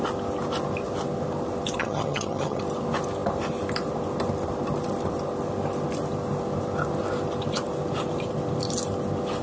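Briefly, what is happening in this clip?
Close-up chewing and mouth sounds of a person eating rice and fried milkfish with the fingers: scattered soft clicks and smacks. A steady low hum runs underneath.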